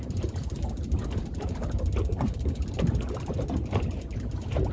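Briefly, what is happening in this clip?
Fishing reel being cranked with an uneven clicking and ratcheting as a hooked fish is reeled in on a hard-bent rod, over a low steady rumble.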